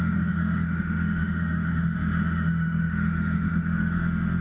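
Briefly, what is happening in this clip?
KTM 125 Duke's single-cylinder four-stroke engine running steadily under way at a near-constant pitch, with a steady higher whine above the engine note.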